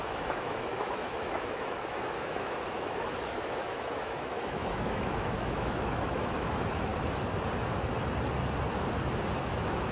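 Boulder Creek running high at about 344 cfs, its water rushing steadily over rocks and riffles. About halfway through, a low rumble of wind on the microphone joins the rush.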